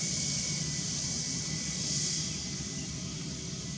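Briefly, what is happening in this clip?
Twin jet engines of an Airbus A320-family airliner running steadily at low power as it taxis: a deep, even rumble with a thin steady whine above it.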